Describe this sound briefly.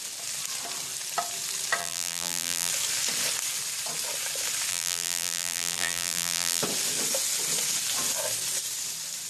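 Minced garlic sizzling in hot oil in a wok, with a wooden spatula scraping and stirring.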